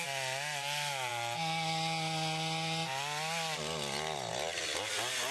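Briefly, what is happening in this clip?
Stihl two-stroke chainsaw revving up and cutting into a large log. Its pitch rises fast, holds at high revs with a few steps.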